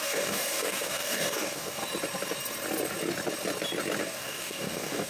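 Electric mixer running steadily, beating cake batter in a bowl, with quick irregular clicks over the motor's hum.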